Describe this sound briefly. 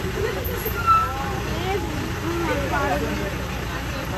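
Steady low rumble of a safari bus engine running at idle, under the chatter of several passengers' voices.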